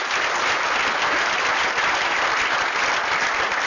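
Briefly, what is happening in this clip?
Audience applauding, many hands clapping, coming in at full strength at once and holding steady.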